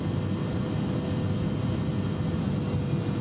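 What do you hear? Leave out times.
Steady engine and airflow roar of a Boeing 777-300ER's GE90 turbofans, heard from inside the cabin during the approach. A humming tone in the roar drifts slightly up and down in pitch.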